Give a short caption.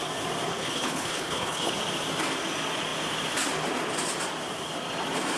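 Factory machinery running loud, with a steady, dense metallic rattle.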